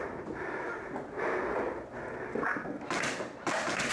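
A person breathing in and out under cover, in soft repeated breaths, with three or four sharp cracks in the last second and a half.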